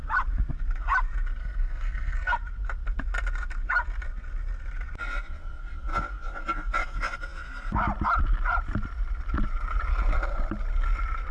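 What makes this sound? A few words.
vacuum cleaner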